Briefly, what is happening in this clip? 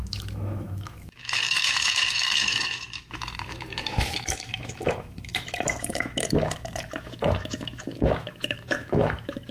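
Close-miked eating sounds: a wooden spoon scraping and clicking inside a king crab's shell, and wet slurping and chewing of the soupy crab meat.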